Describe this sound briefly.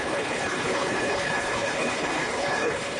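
A blower-type machine runs steadily without a break: a rush of air with a constant high whine, used in drying the rain-soaked track.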